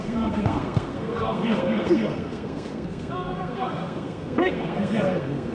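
Scattered shouts and calls from voices around a boxing ring, with a few short knocks from the exchange in the ring: one just under a second in, and a louder one about four and a half seconds in.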